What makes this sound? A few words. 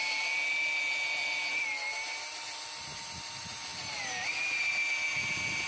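drill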